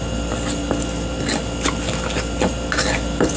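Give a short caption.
Wooden spoon stirring a thick soy-and-sesame-oil seasoning sauce with chopped green onion in a stoneware bowl.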